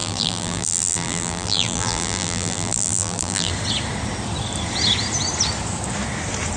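Small birds chirping now and then, short calls that drop in pitch, over a steady outdoor hiss. Two brief scuffing noises break in during the first half.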